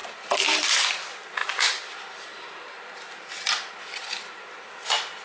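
Cash envelopes and paper bills being handled: crisp rustles and snaps in short bursts, a cluster about half a second in, another near two seconds, and single ones near the middle and near the end.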